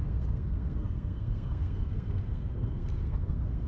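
Steady low wind noise buffeting the microphone, with a few faint light clicks.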